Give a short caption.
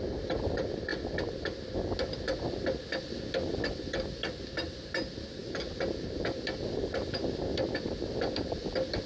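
Hand tool clicking and tapping on the steel rod end of a backhoe stabilizer hydraulic cylinder.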